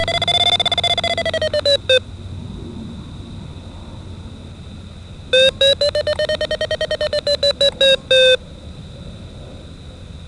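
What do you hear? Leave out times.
DIY Arduino-based sailplane variometer beeping through an amplified loudspeaker, its audio relayed over an FPV video downlink.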